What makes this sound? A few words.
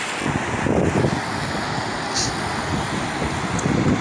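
wind noise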